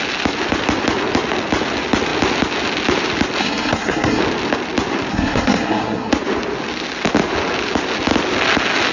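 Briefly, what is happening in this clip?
Display fireworks going off: a handful of separate loud bangs, each trailing off in a long echo.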